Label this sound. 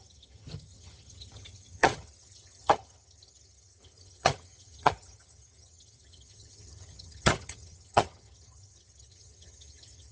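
knocks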